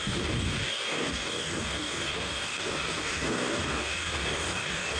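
Electric hand mixer running steadily, its beaters whirring through thick chocolate cake batter in a stainless steel bowl.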